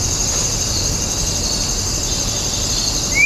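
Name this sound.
bird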